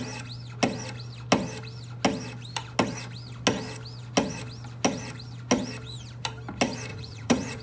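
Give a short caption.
Fine diamond stone on a Wicked Edge Generation 3 Pro guided-rod sharpener stroking along the steel edge of a ZT folding knife.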